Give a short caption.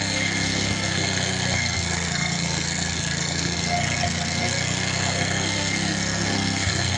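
GY6 four-stroke single-cylinder scooter engine idling steadily, freshly rebuilt with an 80cc big-bore kit.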